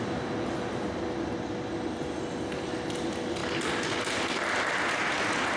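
Audience applauding in an ice-rink arena, starting about three and a half seconds in and growing louder, with many separate claps audible.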